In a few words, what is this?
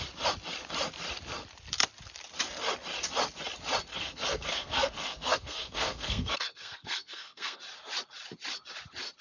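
hand saw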